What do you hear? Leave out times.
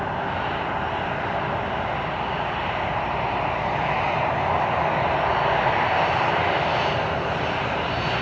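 Boeing 737-400's CFM56-3 turbofan engines running at taxi power as the jet rolls past on the taxiway, a steady jet whine and rush that grows gradually louder.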